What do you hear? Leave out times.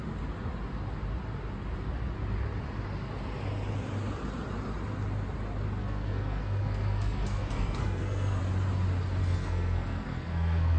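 Bombardier TVR rubber-tyred tram running slowly on its tyres in road mode, off its guide rail.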